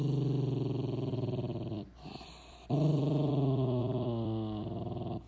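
A long-haired dachshund growls twice in long, low rumbles, the second one sagging in pitch near its end. It is guarding its food.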